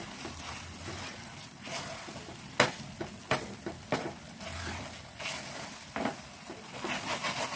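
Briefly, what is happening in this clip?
Spatula stirring and scraping thick khoa (mava) round a nonstick pan as it roasts.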